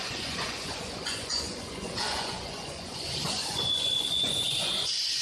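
Battery-factory machinery and handling noise: scattered clicks and clatter of metal parts on a steel roller conveyor, a steady high squeal starting about three and a half seconds in, and a loud hiss near the end.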